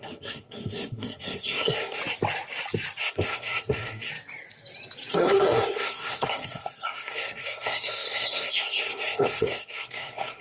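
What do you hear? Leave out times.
Hacksaw rasping through meat bone in quick back-and-forth strokes, in several spells, with a couple of sharp knocks. Splashing and dripping come from raw meat being washed by hand in a bowl of water.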